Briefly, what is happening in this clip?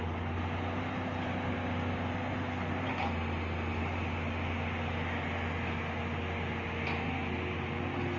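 SANY SY220 long-reach excavator's diesel engine running steadily under hydraulic load as the boom and arm work, its pitch shifting slightly now and then. A few brief sharp clanks sound over it.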